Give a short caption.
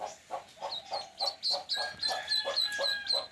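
Birds calling.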